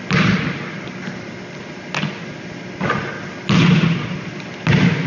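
Basketball bouncing on a hardwood gym floor: five sharp bounces at uneven intervals, the loudest about two-thirds of the way through, each ringing on in the gym's echo.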